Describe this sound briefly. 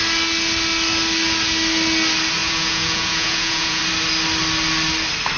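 Steady rushing noise with a low hum, like a running fan or blower.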